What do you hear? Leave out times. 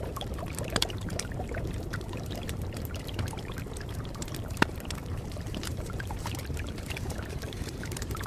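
Steady running water, with scattered short sharp clicks.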